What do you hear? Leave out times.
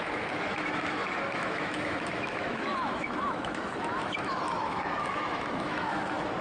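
Busy sports-hall ambience: many voices chattering over a faint steady hum, with scattered sharp clicks of table tennis balls striking bats and tables.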